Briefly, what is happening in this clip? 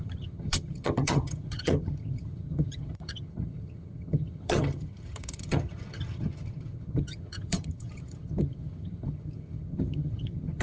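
Wind buffeting the microphone in uneven gusts.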